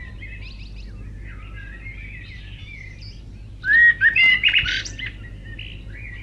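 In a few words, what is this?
bird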